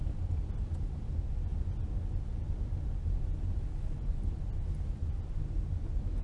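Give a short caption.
Car driving slowly on a paved road, heard from inside the cabin.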